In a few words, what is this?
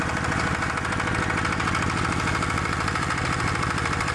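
diesel engine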